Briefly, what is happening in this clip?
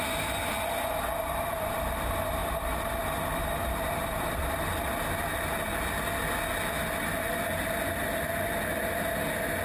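Steady jet noise inside an F-16 cockpit in flight: engine and rushing air.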